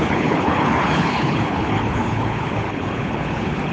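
City street traffic: a steady rumble of vehicles going by on the road, with a taxi driving past at the start.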